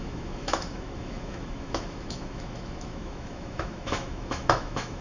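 Scattered light clicks and taps, about eight in irregular succession, from a small Phillips screwdriver and fingers working at the tiny screws that hold the battery inside an opened laptop.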